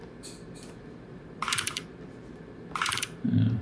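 Computer keyboard keys clicking in two short clatters about a second and a half apart, as the Command-Z undo shortcut is pressed. A short low sound follows just after the second clatter.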